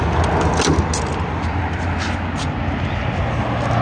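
A single short, sharp click at the car's freshly shut boot lid and lock, about a second in, over a steady low background hum.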